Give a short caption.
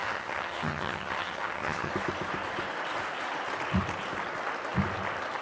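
Audience applauding steadily, a dense patter of many hands clapping.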